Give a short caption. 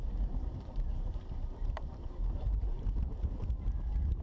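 Steady low wind buffeting on the microphone of a camera carried near the ground while running, with faint footfalls of many runners on asphalt beneath it.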